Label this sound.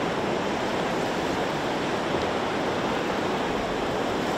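waves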